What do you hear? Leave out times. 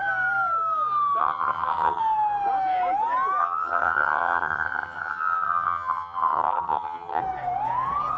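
A siren wailing.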